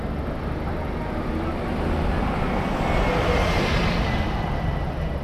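Tractor-trailer driving past, its tyre and engine noise swelling to a peak about three and a half seconds in and then fading, over a steady low rumble of traffic.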